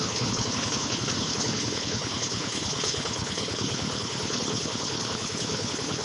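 Small engine running steadily at an even, low idle-like pace, its firing beat regular and unchanging throughout.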